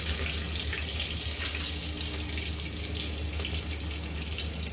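Cumin seeds, green chillies and curry leaves sizzling in hot oil in an aluminium pressure cooker: a steady frying hiss dotted with small crackles, over a low steady hum.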